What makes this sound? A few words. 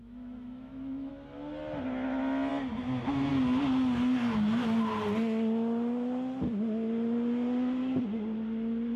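rally car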